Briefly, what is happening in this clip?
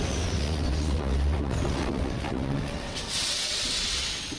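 Metro train running, heard from inside the carriage.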